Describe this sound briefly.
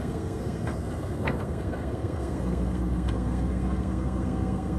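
JCB 3DX backhoe loader's diesel engine running steadily as the backhoe works its bucket through gravel and sand, with scattered short clanks and knocks.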